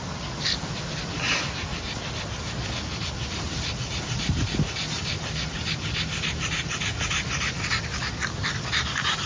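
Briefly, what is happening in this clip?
A dog panting rapidly.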